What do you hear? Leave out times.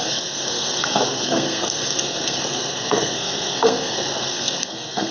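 Beef stew with tomato and onion sizzling and crackling in a wide pan, its liquid heating toward a boil after a little water was added. The crackle is steady, with a few sharper pops or clicks scattered through it.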